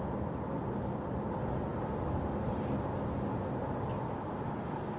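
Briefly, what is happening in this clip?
Steady road and engine noise of a car driving, heard from inside the cabin.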